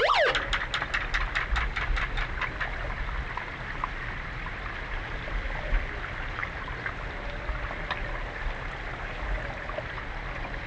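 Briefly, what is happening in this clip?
Underwater hockey referee's underwater siren warbling rapidly up and down, the signal that stops play.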